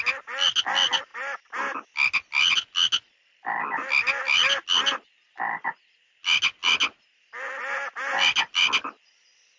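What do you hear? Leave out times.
Frogs croaking in loud bursts of rapid, pulsed croaks, repeated again and again with abrupt short silences between them.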